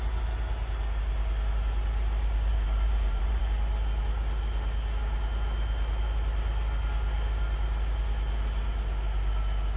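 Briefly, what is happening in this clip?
Kenworth semi truck's diesel engine running, heard inside the cab.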